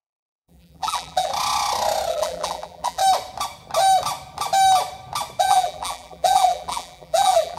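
Grey crowned cranes calling: a jumbled stretch of calls starting about half a second in, then a steady run of short repeated calls about one a second, each falling in pitch at the end.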